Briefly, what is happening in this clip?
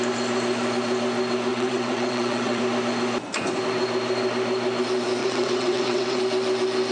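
A PM1236T benchtop metal lathe runs with a steady machine hum while a spotting drill cuts titanium.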